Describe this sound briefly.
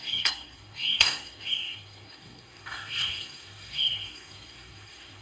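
Metal utensil scraping and clinking on an iron tawa while the egg fry is dished out, over a faint sizzle.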